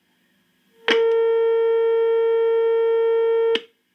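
Vegaty Mod. S.T.4 signal tracer's loudspeaker sounding a steady, buzzy test tone picked up by the probe at the plate of a tube stage. It starts abruptly about a second in and cuts off sharply near the end, as the probe makes and breaks contact. The tone comes through loud and clear, the sign of the stage's gain and of a working signal tracer.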